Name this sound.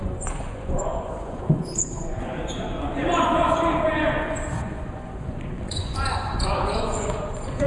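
basketball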